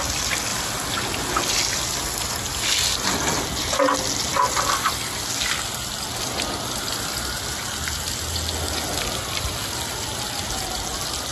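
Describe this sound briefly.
Water spraying onto solar panels and a galvanized metal roof: a steady hiss and spatter.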